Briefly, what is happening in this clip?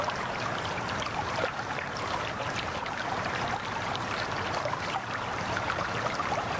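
Steady running water, an even babbling rush like a stream or fountain, with no change throughout.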